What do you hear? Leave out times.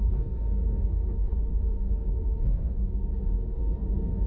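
Jet airliner cabin noise while taxiing: a steady low rumble with a steady engine hum and whine.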